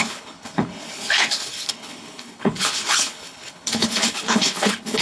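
Handling noise from a foam RC plane fuselage and its plastic parts: scattered light clicks and knocks as it is picked up and turned in the hands, with a quicker cluster of knocks near the end.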